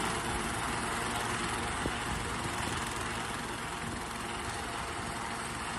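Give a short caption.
Medical helicopter running on the ground at idle: a steady turbine whine and rotor noise that holds level.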